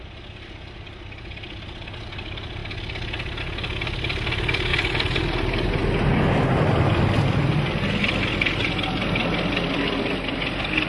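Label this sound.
diesel locomotive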